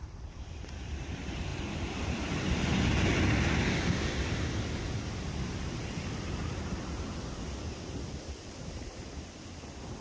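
Small ocean surf breaking at the shoreline and washing up over the sand in a wash of foam, swelling to its loudest about three to four seconds in and then slowly fading.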